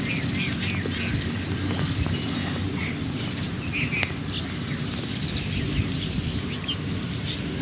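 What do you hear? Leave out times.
Rural outdoor ambience.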